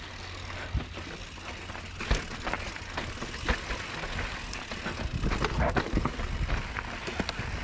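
Mountain bike rolling over a rough, rocky trail: a steady low rumble under frequent irregular clicks, knocks and rattles from the tyres and frame, busier in the second half.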